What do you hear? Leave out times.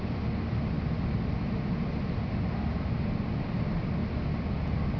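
Meitetsu Hiromi Line train running, heard from inside the passenger car: steady low wheel-and-motor noise with a fainter hiss above it.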